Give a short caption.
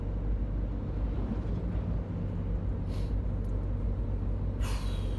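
Engine and road noise inside a moving van's cabin.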